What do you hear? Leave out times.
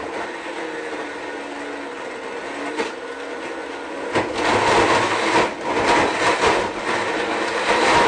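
Countertop blender running through its automatic smoothie cycle on a protein shake.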